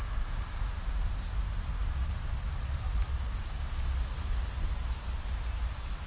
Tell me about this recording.
Hamburg Niendorf, surprisingly quiet summer evening ambience at the edge of the runway of Hamburg airport, probably because aircrafts depart and descend from an alternative runway because of wind conditions. Muscle car is passing by at the end of the recording. Short soundwalk with artist colleagues from the Kleine Gesellschaft für Kunst und Kultur, Hamburg, (Tascam DR100Mk3, DPA4060)